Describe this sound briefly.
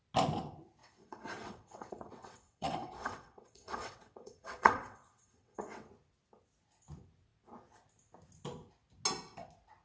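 Chef's knife chopping pumpkin into cubes on a plastic cutting board: irregular knocks of the blade meeting the board, mixed with the clatter of pumpkin pieces being scooped up and dropped into a glass bowl.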